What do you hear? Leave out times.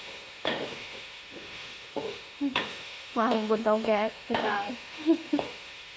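Metal spatula scraping and clanking against a steel wok, stroke after stroke, as snow peas and minced pork are stir-fried over a steady sizzle.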